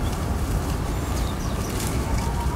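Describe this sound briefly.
Steady outdoor background noise.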